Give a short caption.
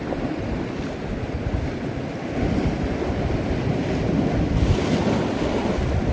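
Sea swell washing and breaking against the rocks below a low sea cliff, with wind buffeting the microphone.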